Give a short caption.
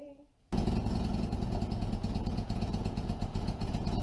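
Suzuki GS550's air-cooled inline four-cylinder engine running steadily.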